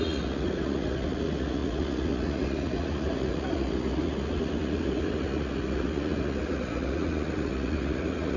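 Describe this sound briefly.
R62A subway train pulling into an elevated station and braking to a stop, its wheels and motors rumbling on the steel structure.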